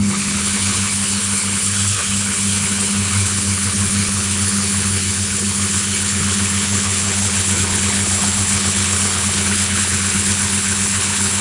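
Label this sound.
rotary tool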